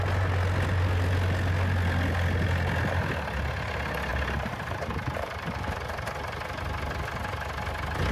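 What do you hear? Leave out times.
Diesel engine of a 2001 JCB 520 telehandler running with a steady low hum as the machine is driven around.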